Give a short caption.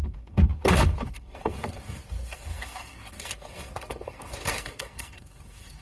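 Handling noise from cables and plastic dashboard trim.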